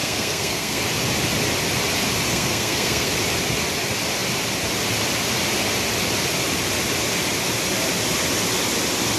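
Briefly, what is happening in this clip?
Muddy floodwater rushing through a concrete channel: a steady, loud, even rush of water that does not let up.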